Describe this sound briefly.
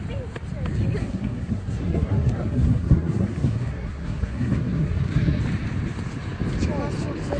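Children's voices and shouts in the background over wind noise.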